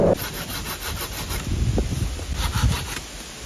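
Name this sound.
saw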